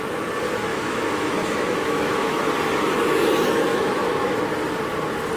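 Latex glove production line machinery running: a steady mechanical hum with a few held tones, growing slightly louder near the middle.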